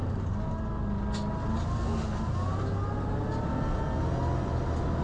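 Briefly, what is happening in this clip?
Sherp amphibious ATV's diesel engine and drivetrain running under way: a steady, loud low rumble with a thin whine that drifts slowly up and down in pitch.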